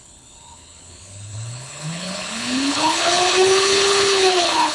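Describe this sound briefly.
Inventables Quiet Cut CNC router spindle spinning up with no bit.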